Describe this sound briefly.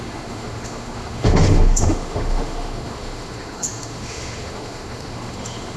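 Stainless-steel cage panels and loose bolts being handled during assembly: scattered light clicks and taps of metal parts over a steady low background hum.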